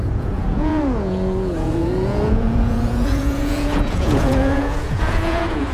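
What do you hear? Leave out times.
Race car's motorcycle engine revving hard on track.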